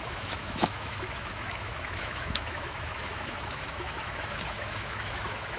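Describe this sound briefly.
Creek water running steadily over rocks, flowing fast and high after heavy rain.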